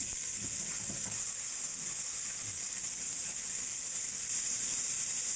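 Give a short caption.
Bacon ends rendering in a pan.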